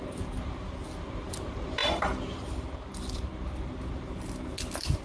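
Shallots being peeled with a kitchen knife: small scattered clicks and crackles of knife and papery skin, with two sharper clicks about two seconds in and a quick cluster near the end.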